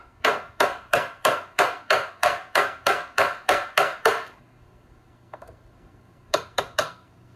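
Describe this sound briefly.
Small hammer tapping a punch to drive a roll pin into a flip-up front sight mount.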